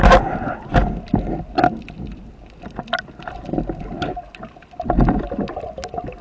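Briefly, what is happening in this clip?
Underwater sound on a freediver's action camera: water rushing past the housing in uneven surges, with scattered clicks and knocks and a faint steady hum.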